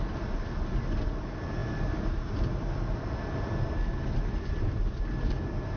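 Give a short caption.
Cabin noise of a REVA G-Wiz electric city car on the move, with no engine running: a loud, steady low rumble from the road and tyres, a thin steady high whine, and a few brief knocks.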